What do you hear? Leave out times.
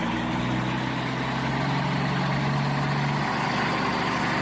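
Heavy dump truck's engine running steadily.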